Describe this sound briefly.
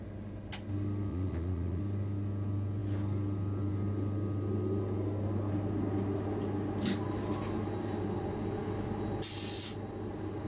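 Freight locomotive cab while running.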